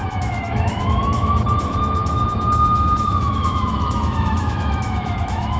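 Police car siren in a slow wail. The pitch slides down over a couple of seconds, sweeps quickly back up, and holds high before falling again, once about a second in and again near the end, over a steady low rumble.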